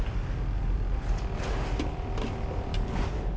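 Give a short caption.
A steady low motor hum runs throughout, with a few steady tones in it. Over it come several short knocks and clatters from a plastic cooler box lid and a landing net being handled.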